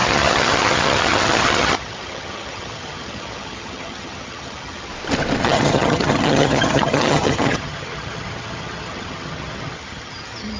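A steady rushing noise, cut off abruptly about two seconds in, then quieter outdoor ambience with a couple of seconds of loud rustling and knocking in the middle and a low hum near the end.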